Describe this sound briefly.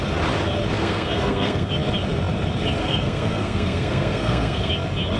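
Motorcycle engines running and revving on a street ride.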